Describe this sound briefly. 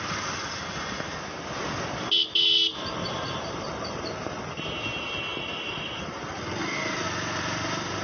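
Motorcycle running along a road with steady engine and wind noise. Vehicle horns toot briefly several times.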